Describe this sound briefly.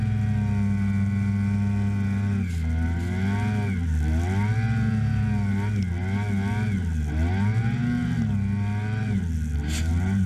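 Snowmobile engine running hard through deep powder snow, its revs climbing, holding and dropping again and again as the throttle is worked, with a few deep dips in pitch.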